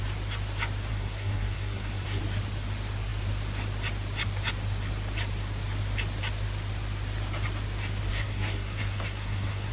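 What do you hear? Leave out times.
Marco Raffiné Sketch 7001 pencil scratching faintly across drawing paper in many short strokes, over a low steady hum.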